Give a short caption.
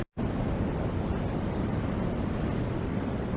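Surf breaking on the shore.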